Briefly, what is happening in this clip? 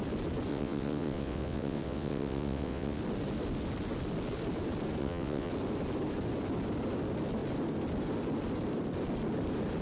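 A giant cylindrical firework fountain spraying sparks, its burn giving a steady, very loud rushing roar with a hiss on top and no separate bangs.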